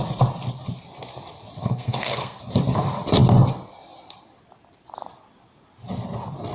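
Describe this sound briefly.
Plastic packing bag crinkling and rustling.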